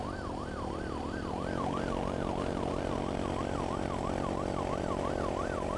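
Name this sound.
siren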